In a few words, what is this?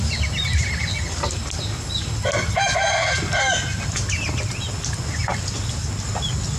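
chicken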